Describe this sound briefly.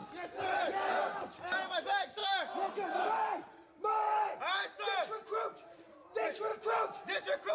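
Many men shouting at once, recruits yelling their responses in unison with drill instructors barking over them, so loud and overlapping that no words come through. The shouting comes in repeated loud bursts with short breaks.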